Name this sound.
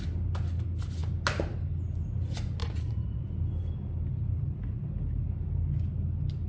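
playing cards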